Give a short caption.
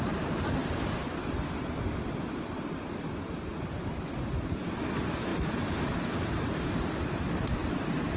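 Ocean surf washing up a sand beach, a steady rush of breaking waves, with wind buffeting the microphone.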